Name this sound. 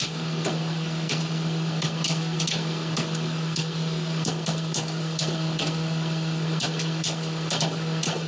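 clicking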